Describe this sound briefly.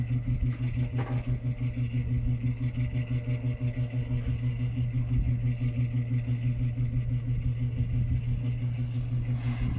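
A steady low mechanical hum with a fast flutter, unchanging throughout.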